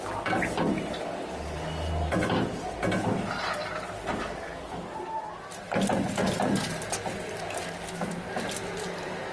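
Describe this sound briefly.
Silicone spatula stirring and scraping custard in a nonstick saucepan: irregular wet squelches and scrapes with light taps against the pan. The pastry cream is thickening as it cooks.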